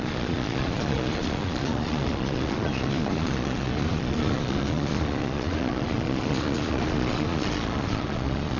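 Freight train's container cars rolling past at close range: a loud, steady rumble and clatter of steel wheels on the rails, with the clickety-clack of wheels over rail joints.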